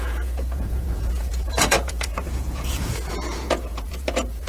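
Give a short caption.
Sharp metal clicks and clinks of a hand tool and screws being started by hand on a gas furnace's induction fan motor housing.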